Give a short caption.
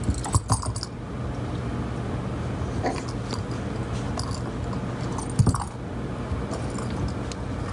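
Puppy moving about in a plastic tote lined with towels: scattered clicks and knocks.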